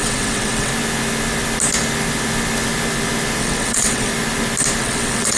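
Computer mouse clicking four times, faint and sharp, against quiet room tone with a low steady hum.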